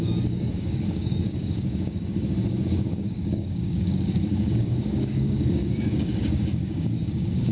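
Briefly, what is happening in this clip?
Many small motorcycle and motorcycle-tricycle engines running at low speed as they crawl past in a dense line, a loud, steady blend of engine noise.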